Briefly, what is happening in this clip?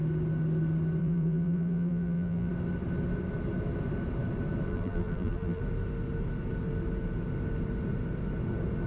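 Boeing 737-800 cabin noise while taxiing: a steady drone and whine from the CFM56 engines at low thrust.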